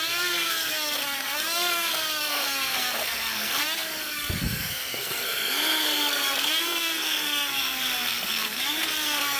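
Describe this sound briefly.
Die grinder spinning a carbide burr against the cast-iron valve seat area of a Chrysler 302 cylinder head, blending the ledge around the intake seat.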